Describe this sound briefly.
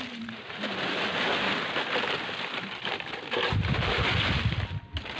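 Dry leaves rustling and crackling as they are tipped into a soil trench.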